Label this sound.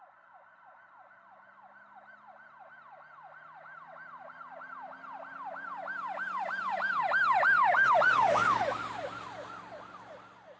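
siren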